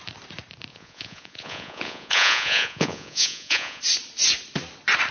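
A group doing vocal and body percussion together: faint taps for the first two seconds, then about two seconds in a rhythmic run of hissed 'ch' and 'ts' beats, some landing with a low thump.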